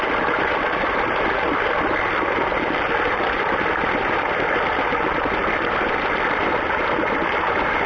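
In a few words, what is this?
fountain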